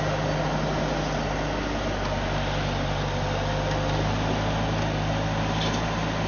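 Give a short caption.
Bobcat A300 Turbo skid-steer loader's turbocharged diesel engine running steadily as the machine is driven about, its note shifting now and then with load.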